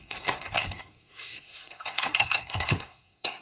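Paper towel crinkling as paint is wiped off a brush: irregular clusters of small crackles and clicks, the loudest group near the end.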